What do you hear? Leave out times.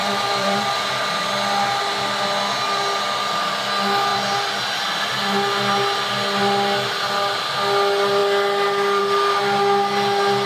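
CNC wood router carving a relief into a wooden panel: the spindle motor runs with a steady whine over the noise of the bit cutting the wood.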